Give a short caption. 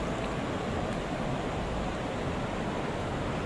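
Steady rain falling, an even hiss with a few faint ticks of drops.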